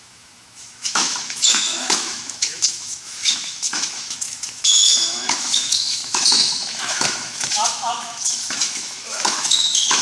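Tennis balls struck by rackets and bouncing on a hard court during a doubles rally, mixed with sneakers squeaking on the court surface. The hits begin about half a second in, after a short quiet stretch, and come at an irregular pace.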